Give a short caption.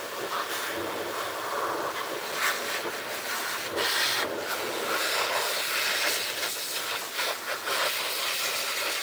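Pet blower dryer blasting air through its hose nozzle onto a wet cat's fur: a loud, steady rushing hiss that wavers a little in level.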